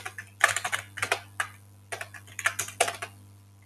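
Typing on a computer keyboard, with irregular short runs of keystrokes separated by brief pauses.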